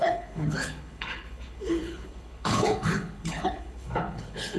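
A person coughing in a series of short bursts, the loudest and harshest about two and a half seconds in.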